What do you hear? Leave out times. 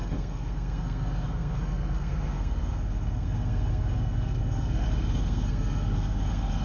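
Bucket truck running with its hydraulics working as the Altec boom swings, a steady low engine hum that builds slightly.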